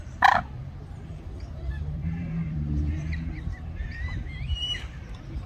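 Waterfowl calling: one sharp, loud call less than half a second in and a low, drawn-out call around the middle, with small birds chirping high over a steady low rumble.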